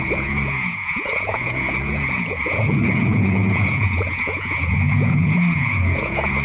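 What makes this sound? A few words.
ambience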